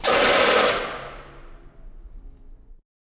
Extintor en taller
Extintor, fire extinguisher
sound, industrial, workshop, mechanical